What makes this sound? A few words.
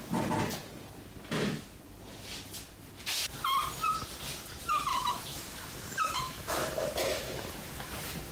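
dog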